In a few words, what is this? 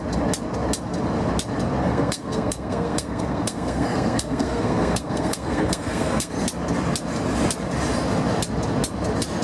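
freight train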